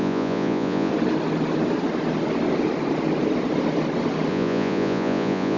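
Air movers, the snail-shaped blower fans used to dry out flood-soaked carpet, running: a steady rush of blown air with a low motor hum under it.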